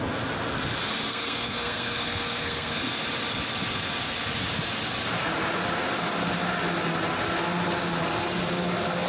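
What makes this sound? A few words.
cordless drill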